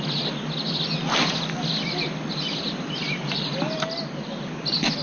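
Birds chirping and calling in the background, many short high chirps with a few lower whistled notes, with a sharp click about a second in and a few clicks near the end.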